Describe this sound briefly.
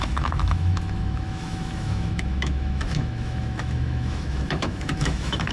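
Scattered clicks and clunks over a low rumble.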